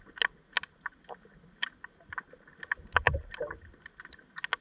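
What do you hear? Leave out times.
Underwater sound through a submerged camera in moving seawater: irregular sharp clicks and knocks.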